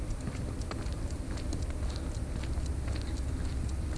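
Walking on a paved street: irregular light taps and clicks of steps, over a steady low rumble.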